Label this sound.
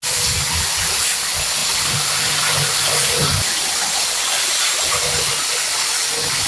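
hiss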